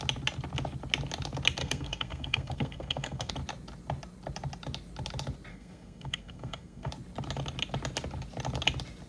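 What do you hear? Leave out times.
Continuous typing on a Happy Hacking Keyboard Professional 2, a Topre electrostatic capacitive (contactless) keyboard, with its switches lubricated with Krytox 105 oil.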